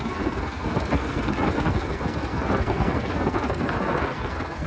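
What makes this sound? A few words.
tractor engine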